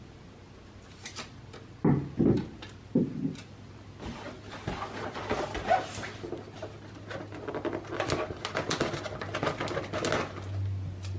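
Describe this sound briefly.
Handling sounds of balloon work: scissors snipping tape and tape pressed onto an inflated foil balloon, with the foil crinkling and rustling as it is turned. Scattered sharp taps and clicks.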